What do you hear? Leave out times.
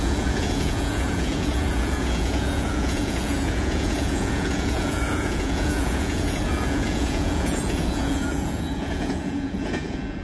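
BNSF freight train of covered grain hopper cars passing close by, with a steady rumble and wheel clatter on the rails.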